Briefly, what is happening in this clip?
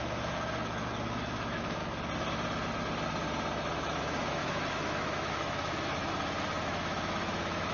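Engine of a 4LZ-1.0 mini tracked rice combine harvester running steadily while the machine is driven.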